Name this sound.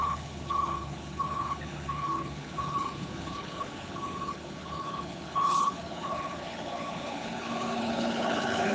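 reversing alarm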